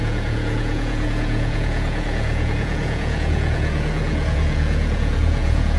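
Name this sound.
boat engine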